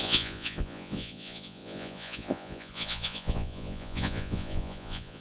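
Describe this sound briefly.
Irregular clicks, scrapes and metallic clinks of a climber working up a steep sandstone face on a fixed rope: shoes scuffing the rock and clipped-in metal gear such as a carabiner clinking.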